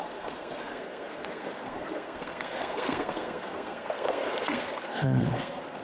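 Shallow river running over a gravel bed, with water sloshing as someone wades through the shallows. A short vocal sound about five seconds in.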